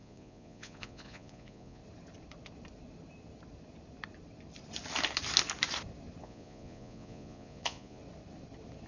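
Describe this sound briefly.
Plastic piping bag crinkling and squishing as cream is squeezed out of it.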